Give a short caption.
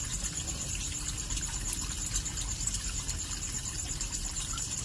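Steady sound of running water with a low hum beneath it, unchanging throughout.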